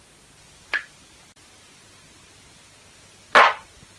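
A short, sharp fart about three and a half seconds in, after a faint click about half a second in.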